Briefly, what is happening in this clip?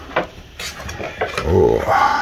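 Scattered clicks and knocks of plastic packaging and toy boxes being handled.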